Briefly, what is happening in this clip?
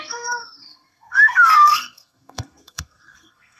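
Indian ringneck parakeet calling in a run of short squeaks and whistles, some with a wavering, warbling pitch.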